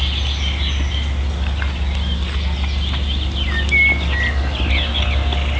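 Small songbirds chirping and whistling, many short calls with one clearer held whistle about three and a half seconds in, over a steady low rumble.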